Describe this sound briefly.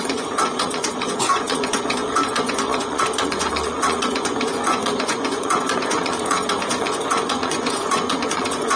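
Single-cylinder diesel engine of a two-wheel tractor running steadily at idle.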